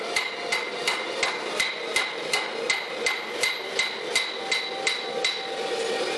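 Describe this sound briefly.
Hand hammer forging red-hot steel on a chain-wrapped anvil.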